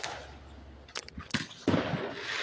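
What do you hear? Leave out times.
Aerial fireworks going off.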